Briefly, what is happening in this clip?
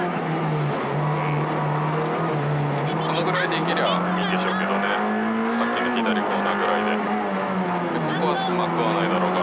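Honda Integra Type R (DC2) rally car's 1.8-litre four-cylinder VTEC engine, with a 5Zigen exhaust manifold and Fujitsubo muffler, heard from inside the cabin at full stage pace.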